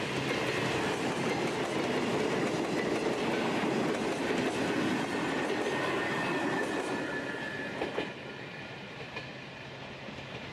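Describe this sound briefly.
Passenger train running close by, its carriage wheels clattering over the rails.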